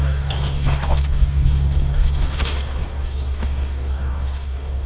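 Light clicks and rustles of hands handling fishing pliers and a clear plastic cup, over a low steady hum that thins out about halfway through.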